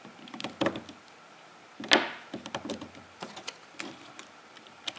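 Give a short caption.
Scattered clicks, taps and knocks with short rustles of packaging as a new camcorder and its batteries are handled on a wooden workbench.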